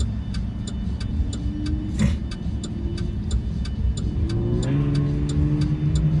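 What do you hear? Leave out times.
Car's turn signal ticking evenly inside the cabin while the car idles at a red light, over the engine's low rumble.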